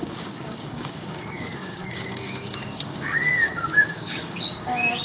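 Birds chirping: scattered short chirps and whistled calls, the loudest a little before and just after three and a half seconds in.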